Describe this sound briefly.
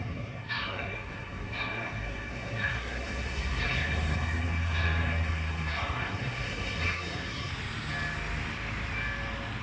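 Church bells of St. Gerard's Catholic church in Vršac pealing: several bells of different pitch swinging and striking in an overlapping, uneven rhythm, each stroke ringing on. A steady low rumble runs underneath.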